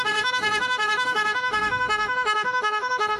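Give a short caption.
Indonesian 'telolet' multi-tone bus air horn playing a fast, repeating tune of alternating notes.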